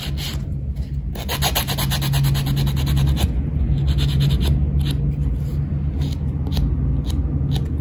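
Hand nail file rasping back and forth over an acrylic nail on a practice finger in quick strokes, loudest and busiest from about one to three seconds in. The acrylic has set rubbery rather than hard.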